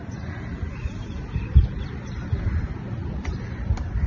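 Open-air ambience with birds calling faintly, crows among them, over a steady low rumble. A few light clicks and low thumps stand out, the loudest thumps about one and a half seconds in and near the end.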